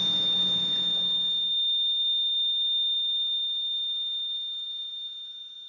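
A heart monitor's continuous flatline tone: one steady high pitch, the sign of no heartbeat. The room noise behind it cuts off about one and a half seconds in, and the tone fades away toward the end.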